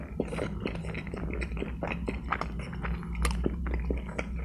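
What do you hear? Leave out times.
Close-miked chewing of soft boiled pelmeni: a steady stream of small wet clicks and mouth sounds over a low hum.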